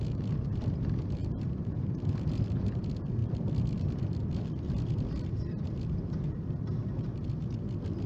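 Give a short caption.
Steady road noise inside a car's cabin.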